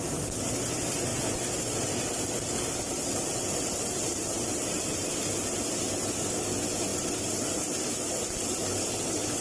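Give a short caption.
Electric welding arc crackling and hissing steadily while an overhead butt weld is run.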